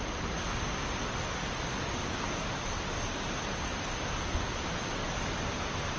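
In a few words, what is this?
river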